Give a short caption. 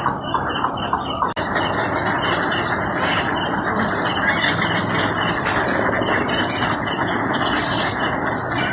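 Birds chirping and calling, faint, over a steady high-pitched hum.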